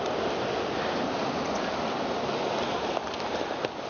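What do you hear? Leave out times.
Ocean surf rushing steadily, a continuous wash of noise, with a few sharp crunches of footsteps on loose rock and gravel.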